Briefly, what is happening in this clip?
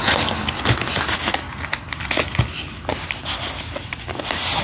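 Cardboard phone box handled on bubble wrap and paper: scattered rustles, light taps and scrapes of cardboard as the lid is worked off.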